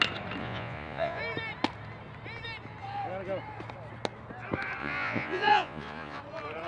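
Players and fans shouting and calling out during play at a baseball game, with several sharp knocks of ball on bat or glove. A steady low hum runs underneath and fades out about six and a half seconds in.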